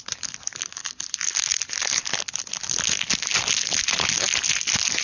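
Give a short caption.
Plastic packaging crinkling and rustling as earphones and their box are handled, in two stretches.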